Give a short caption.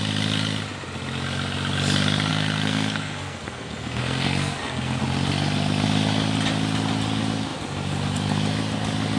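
An engine running and being revved up and down over and over, its pitch stepping between a few steady speeds.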